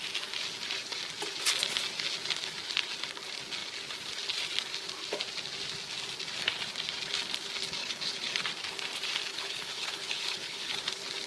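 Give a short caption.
Bicycle tyres rolling over a dirt and gravel trail: a steady crackling crunch with scattered clicks.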